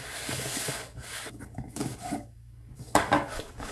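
Cardboard shipping box being cut and opened: a knife drawn through the packing tape, then the flaps pulled apart, with cardboard scraping and rustling and a sharp crackle about three seconds in.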